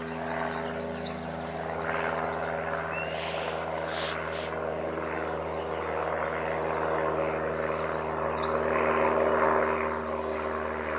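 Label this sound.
bird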